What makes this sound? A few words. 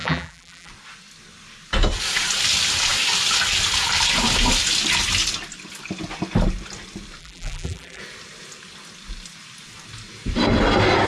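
water tap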